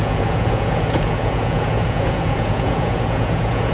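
Steady low hum and hiss of background room noise, with a faint click about a second in.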